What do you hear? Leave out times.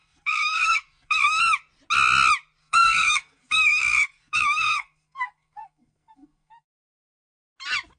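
Monkey calls: repeated short, high-pitched shrieks and chatters in clusters.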